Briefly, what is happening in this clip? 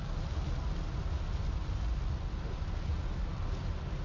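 Inside a car driving on a wet highway in heavy rain: a steady low rumble of tyre and road noise, with the hiss of rain over it.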